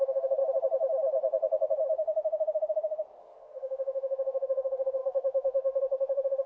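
An owl's trilling call: two long, even trills held on one pitch, each a rapid run of pulses, with a short break between them. The second trill cuts off suddenly near the end.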